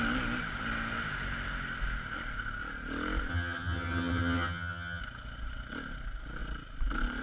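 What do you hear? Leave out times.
Dirt bike engine revving up and down as it is ridden hard over a rough dirt track.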